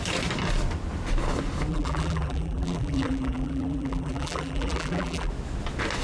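Paper rustling as pages are handled and turned, in several short scratchy spells a second or two apart.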